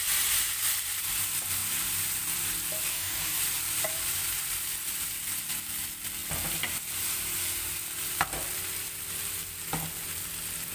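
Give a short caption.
Green chillies, green tomato and salted soybeans sizzling in oil in a nonstick frying pan, stirred with a wooden spatula that scrapes and taps the pan now and then.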